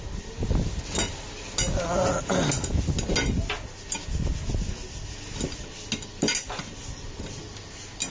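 Painted steel brackets clinking and knocking against each other and the workbench as they are handled and fitted together, a handful of sharp metal knocks at irregular intervals.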